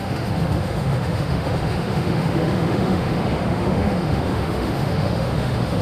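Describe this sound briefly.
Hose-fed LPG gas torch burning with a steady rushing noise, its flame heating thick body filler and paint on a steel fuel tank to soften them for scraping off.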